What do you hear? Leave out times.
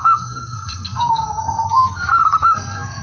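Male zebra dove calling over and over to a rival.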